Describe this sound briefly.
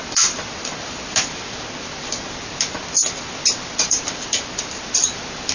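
Irregular small clicks and ticks, a few of them sharper and louder, as a soldering iron works on the solder joints of a CRT TV flyback transformer's pins on the circuit board.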